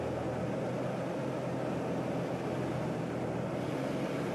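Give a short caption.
Pitts biplane's engine and propeller in flight, a steady loud drone heard from inside the open cockpit.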